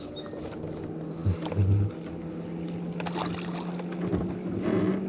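Small outboard boat motor running with a steady low hum, with a few sharp clicks about three seconds in.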